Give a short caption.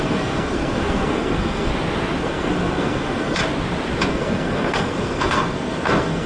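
Steady rush of a rocky mountain stream.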